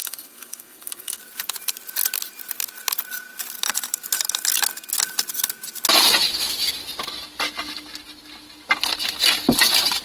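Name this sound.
strikes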